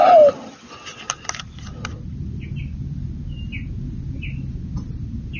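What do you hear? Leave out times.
Spotted dove cooing.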